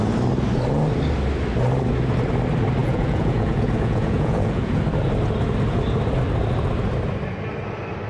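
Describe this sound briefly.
Alcohol-burning Case IH light super stock pulling tractor running hard under load as it drags the weight-transfer sled.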